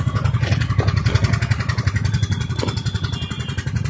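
A small engine running steadily and faintly, a low drone with an even, rapid pulse.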